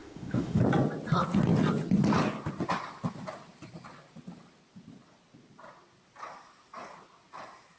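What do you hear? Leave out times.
Horse's hooves striking the sand footing of an indoor arena.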